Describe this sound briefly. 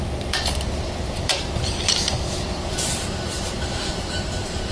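A few sharp metallic clicks and clinks as a large diamond core bit is threaded onto the core drill's spindle and the motor head is raised on the drill stand, over a low steady rumble.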